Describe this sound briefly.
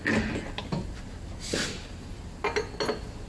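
Metal spanner clinking and knocking against a hose fitting on an engine's oil line as the fitting is worked loose, in irregular sharp clicks with short scraping sounds between them.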